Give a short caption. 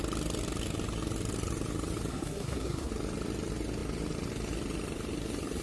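Big ocean waves breaking and surf washing over shore rocks: a steady, loud rushing noise, with a choppy low rumble of wind buffeting the microphone.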